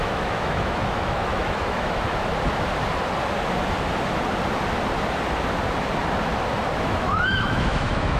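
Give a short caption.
Steady rushing of water and the raft sliding through an enclosed waterslide tube, with wind on the microphone.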